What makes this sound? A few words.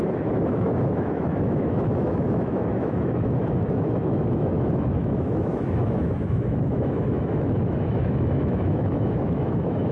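jet airliner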